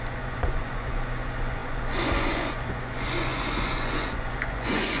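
A man sniffing hard through his nose three times, the second sniff the longest, as he smells a minty analgesic gel held to his nose.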